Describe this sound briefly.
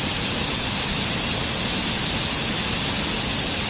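Steady rush of a mountain stream pouring over rocks.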